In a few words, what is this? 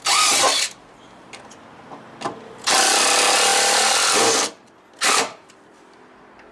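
impact driver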